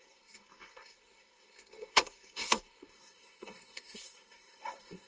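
Two sharp clicks about half a second apart, among fainter scattered ticks and knocks over a faint steady hum.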